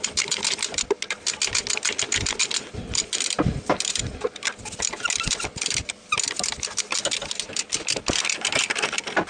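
Ratchet wrench with a 17 mm socket clicking rapidly as a nut is spun down onto an engine-mount bracket stud, with a couple of short pauses.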